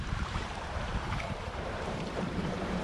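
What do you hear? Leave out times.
Steady wind rumble on the microphone over water rushing along the hulls of a Prindle 18.2 catamaran under sail.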